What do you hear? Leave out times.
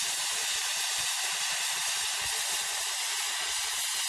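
Oxy-fuel cutting torch hissing steadily as it cuts through a steel bar.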